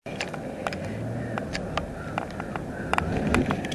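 A car driving, heard from inside the cabin: a steady low rumble of engine and road noise, with irregular sharp clicks throughout.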